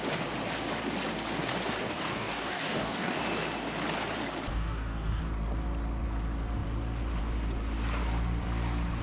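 A small skiff running at speed under its outboard motor, with the hull hissing and splashing through the water and wind buffeting the microphone. About four and a half seconds in, the sound shifts to a steadier engine drone with heavy low wind rumble.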